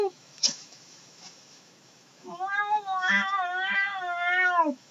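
A cat meowing: a short meow trailing off just after the start, then one long, wavering meow of about two and a half seconds.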